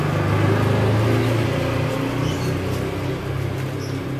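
A motor engine running steadily with a low hum that slowly fades.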